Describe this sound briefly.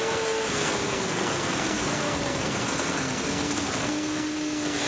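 BMW S1000RR's inline-four engine at high revs on track, with wind noise.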